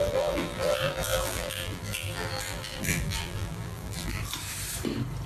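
Close-up eating sounds: chewing and wet mouth smacking, with short clicks of chopsticks against a rice bowl.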